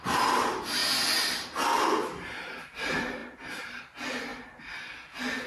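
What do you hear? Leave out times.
A man breathing hard and fast, a run of heavy panting breaths while winded mid-workout between barbell reps.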